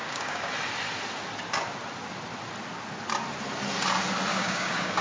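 Steady faint outdoor background hiss with a few sharp clicks, and a low hum that comes in and swells slightly about two-thirds of the way through.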